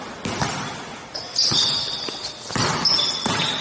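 Basketball bouncing on the court floor and sneakers squeaking during play. There are several sharp thuds, and short high squeaks come about one and a half seconds in and again around three seconds, echoing in a large covered court.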